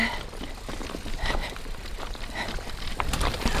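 A mountain bike ridden over rough, grassy ground: steady tyre and ride noise with a low rumble, and a few sharp knocks and rattles from the bike about three seconds in.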